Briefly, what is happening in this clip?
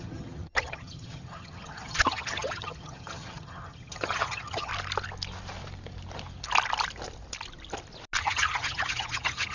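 Water sloshing and splashing in a plastic basin as hands wash pieces of raw shark, with irregular splashes and scrapes. Early on, a knife cuts and scrapes the shark on a wooden board.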